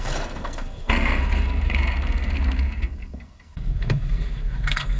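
The aircraft's V8 engine and propeller running on the ground at low power, a steady low rumble. The level drops briefly about three seconds in, then the rumble picks up again.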